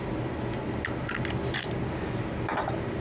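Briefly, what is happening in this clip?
A few light clicks and ticks from small hand tools being handled at a workbench.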